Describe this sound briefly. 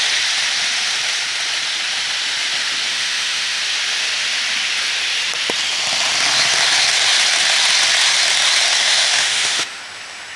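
Roco model electric locomotive and its container wagons running along the track close by: a steady rushing whir of motor and wheels on the rails.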